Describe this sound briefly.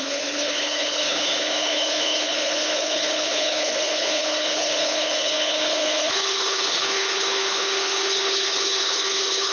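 Electric hand mixer beating eggs in a glass bowl.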